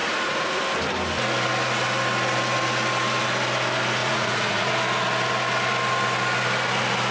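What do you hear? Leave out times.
A vehicle engine running steadily.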